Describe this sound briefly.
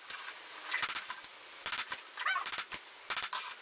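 Hand hammer striking red-hot iron bar stock on an anvil, each blow ringing high and metallic.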